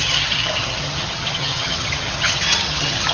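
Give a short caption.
Outdoor pond ambience.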